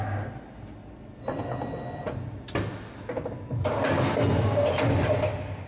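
Takisawa VMC-40 CNC vertical machining centre in operation: intermittent mechanical whirring and rattling, with sharp clunks about two and a half seconds in and again near the end, and a louder noisy stretch in the middle.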